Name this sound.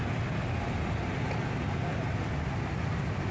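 road traffic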